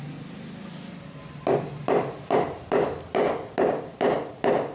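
A new DSC Kashmir willow cricket bat being knocked, the blade struck in a steady run of sharp wooden knocks about two and a half a second, starting nearly two seconds in, to test its sound.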